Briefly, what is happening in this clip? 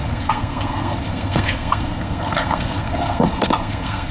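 Hands tying jute twine around a whole salmon on a metal spit: scattered rustling and scraping of the twine and fish, with a few sharp short knocks.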